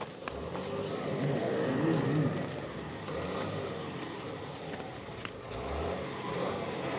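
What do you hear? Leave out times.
Heavy truck's diesel engine labouring under load as it climbs a steep, muddy dirt slope, its revs rising and falling again and again. A few sharp clicks come early on.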